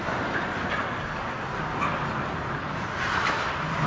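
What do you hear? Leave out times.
Steady, loud noise of a hockey game in play, with a few faint sharp clicks.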